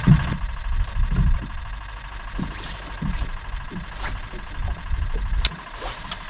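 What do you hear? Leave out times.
Wind buffeting the microphone in uneven low rumbles over the faint steady whine of an electric bow-mount trolling motor, with a few sharp clicks.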